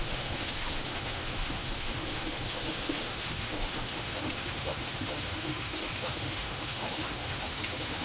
Trehörningsjö, under vattenkvarnen - Under the watermill
Under the old water mill house, just before the water stream is opened. Recording made during soundwalk on World Listening Day, 18th july 2010.
Sweden